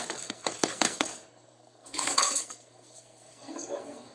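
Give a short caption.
Cornstarch poured from a box into a plastic tub and worked by hand.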